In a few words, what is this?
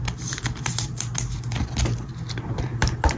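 card holder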